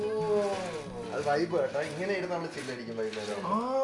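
Speech: people talking in Malayalam, with one voice drawn out long in the first second.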